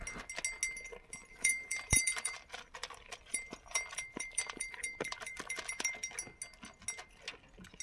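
Goats eating feed pellets from a metal pan: a steady run of sharp clicks and clinks as muzzles and horns knock against the metal, with a thin ringing note beneath them.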